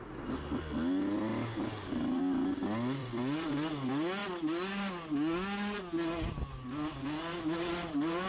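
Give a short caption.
1996 KTM 125 SX two-stroke single-cylinder engine being ridden hard, its pitch rising and falling again and again with the throttle.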